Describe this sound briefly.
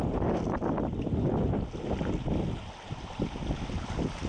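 Water rushing and splashing around a kayak's hull as it runs through a shallow riffle, with wind on the microphone.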